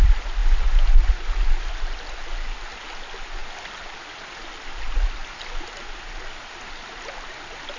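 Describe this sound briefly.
Creek water heard through a submerged camera.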